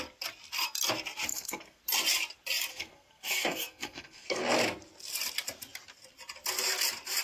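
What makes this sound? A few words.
knocking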